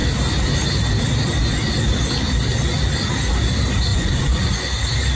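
Outdoor night ambience: a steady low rumble with a faint, thin high-pitched insect trill over it.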